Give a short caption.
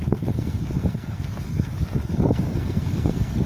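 Wind buffeting the microphone of a camera on a moving vehicle: a loud, uneven low rumble with irregular gusty thumps.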